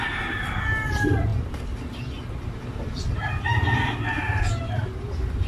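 A rooster crowing twice, each crow lasting under two seconds, heard behind close-miked chewing of pizza with short wet mouth clicks.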